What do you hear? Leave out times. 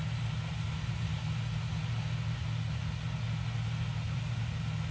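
John Deere combine harvester running steadily while harvesting barley: an even, low engine hum with no change in pace.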